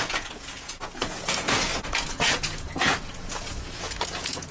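Handling noises as a costume's gloves and fabric belt are picked up and moved: irregular knocks, clicks and rustles, a few each second.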